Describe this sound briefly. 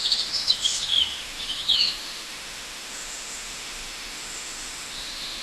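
Small birds chirping and twittering in short scattered bursts over a faint hiss.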